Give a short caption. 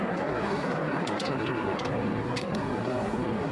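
Steady rumble and hum of a large container ship's engines and machinery as it passes, with scattered faint ticks over the top.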